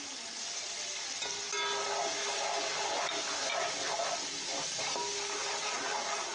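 Ground red chilli and turmeric sizzling in hot oil in a metal pot, stirred with a metal spoon that scrapes the pot, adding ringing scraping tones from about one and a half seconds in.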